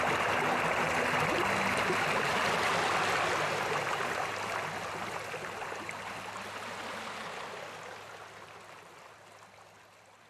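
Waterfall's rushing water, a steady hiss that slowly fades out, dying away to nothing near the end.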